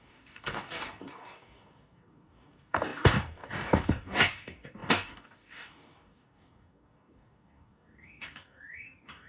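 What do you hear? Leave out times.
Steel parts of an articulating TV wall mount clanking and knocking together as the arm is handled and assembled.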